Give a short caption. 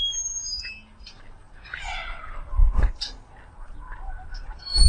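Birds calling.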